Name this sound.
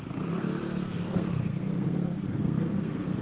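motorcycle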